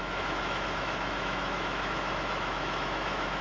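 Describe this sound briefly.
A heavy diesel engine idling steadily.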